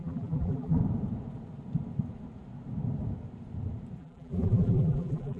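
Thunder rumbling over steady rain, with a second loud rumble about four seconds in.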